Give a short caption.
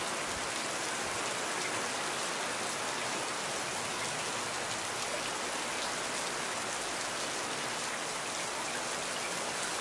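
Steady rain falling as a dense, even hiss of many drops.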